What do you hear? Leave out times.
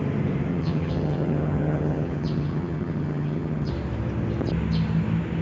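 Small birds chirping outdoors.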